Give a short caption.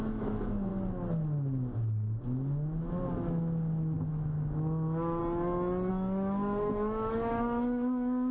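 Toyota Celica T-Sport's 1.8-litre 2ZZ-GE VVTL-i four-cylinder engine heard from inside the stripped cabin, driven hard on a race track.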